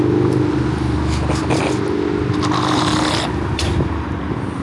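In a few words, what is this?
car engine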